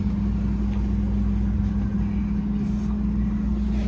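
A steady low hum with a low rumble beneath it, unchanging throughout.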